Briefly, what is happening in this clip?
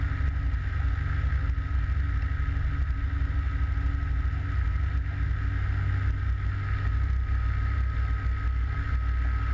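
Aventura amphibious aircraft's engine and propeller running steadily as it taxis on the water, a loud even hum with a steady higher whine, over water rushing past the hull.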